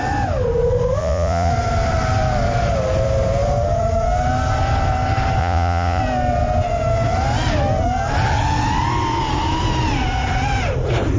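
Brushless motors and propellers of a freestyle FPV quadcopter whining in flight, the pitch rising and falling with throttle: a quick climb at the start, a steadier stretch in the middle, another climb and then a sharp drop near the end. Rushing wind rumble on the onboard microphone runs underneath.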